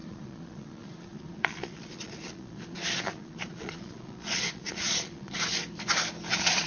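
Handling noise of a clear plastic deli cup being picked up and moved about on a tabletop: a single click about one and a half seconds in, then a run of short rustling scrapes. A faint steady low hum lies underneath.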